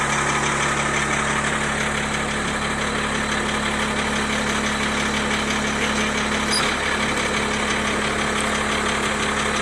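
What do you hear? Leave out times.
Fire truck's diesel engine idling with a steady low drone.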